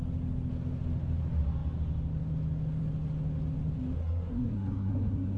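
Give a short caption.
Truck's diesel engine running steadily, heard from inside the cab as it descends a steep grade, held at about 2000 rpm.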